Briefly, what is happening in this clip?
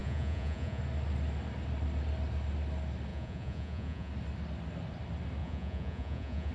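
Passenger railway coaches rolling along the track: a steady low rumble of wheels on rails.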